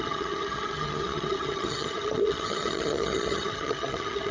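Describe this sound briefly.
Diver's exhaled breath bubbling out of a regulator underwater, in two rumbling bursts.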